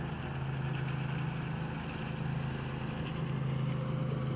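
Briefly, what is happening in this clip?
Ride-on power trowel's engine running steadily as its rotors finish a concrete slab.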